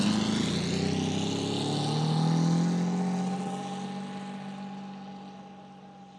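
Lamborghini Diablo SV's V12 engine accelerating hard, its note rising through the revs for about three seconds, then holding a steady pitch as it gradually fades away.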